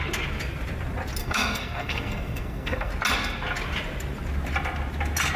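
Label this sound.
weight stack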